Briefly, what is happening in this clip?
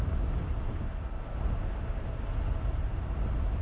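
Homemade 3000-watt electric bike at high speed: heavy wind rush and road rumble, with a steady high whine from the electric motor that sinks slightly in pitch as the bike eases off a little.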